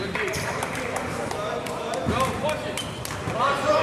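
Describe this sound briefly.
A basketball game in a large echoing gym: a ball bounces on the hardwood floor, and players and benches shout.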